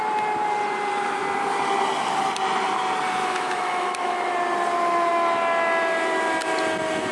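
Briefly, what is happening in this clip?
Federal Q2B mechanical siren on a fire engine, wailing in a long, slow downward glide in pitch.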